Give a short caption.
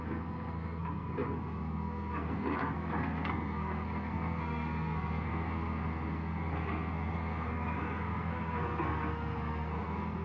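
Diesel engine of a 200D tracked excavator running steadily under load as it digs soil and loads a dump truck, with scattered sharp clanks and knocks from the bucket and boom.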